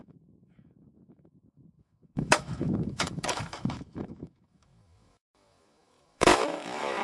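.22 Long Rifle shots from a High Standard HD Military semi-automatic pistol: a quick string of several shots about two seconds in, then a single shot near the end.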